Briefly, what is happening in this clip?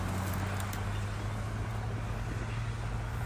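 Heavy diesel engines of earthmoving machines running under load with a steady low drone that shifts in pitch a couple of times.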